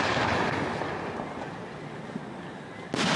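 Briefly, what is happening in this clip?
Aerial display firework shells bursting overhead.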